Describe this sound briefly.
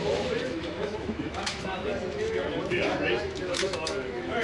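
Indistinct talking.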